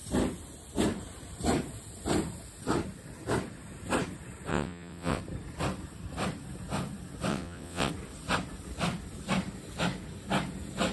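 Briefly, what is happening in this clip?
GWR Castle class 4-6-0 No. 4079 'Pendennis Castle' starting away under steam.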